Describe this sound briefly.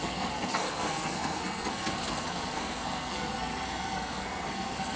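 Steady mechanical drone from construction-site machinery, with a held mid-pitched tone running through it.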